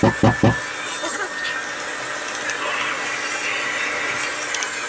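Three quick knocks in a row, about a fifth of a second apart, as a wooden board is tapped down and pushed into place against the fence stops on a CNC machine's MDF spoilboard.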